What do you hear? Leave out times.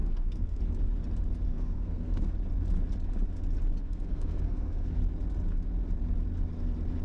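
Engine and low road rumble of a vehicle being driven, heard from inside the cabin.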